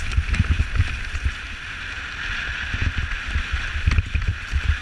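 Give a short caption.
Canyon Strive enduro mountain bike riding fast down a dirt trail: wind buffeting the camera microphone and the bike rattling over the rough ground in uneven surges, over a steady high buzz.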